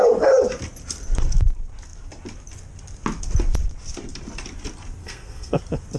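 A dog barking briefly at the start, then scattered light taps and two low thumps as the dogs play with tennis balls on the lawn and patio.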